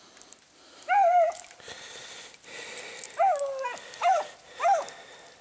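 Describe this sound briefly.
Basset Fauve de Bretagne hunting hound giving four high yelps.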